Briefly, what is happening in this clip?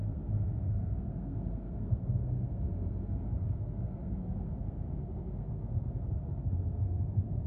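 Pierce fire engine's diesel engine idling, a steady low rumble.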